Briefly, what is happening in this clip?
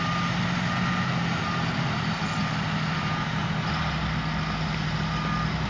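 Diesel engine of a Caterpillar 140G motor grader running steadily under load, while a backup alarm beeps in repeated runs with short pauses, as the grader backs up.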